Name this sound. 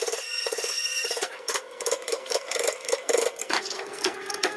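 table saw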